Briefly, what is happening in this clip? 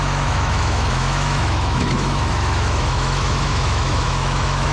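Riding lawn mower's small engine running steadily as the mower drives along, a low rumble with a thin steady whine over it.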